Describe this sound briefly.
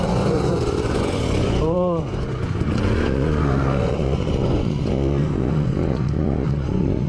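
Dirt bike engine revved up and down again and again as the bike is forced through deep mud, its rear wheel fighting for grip.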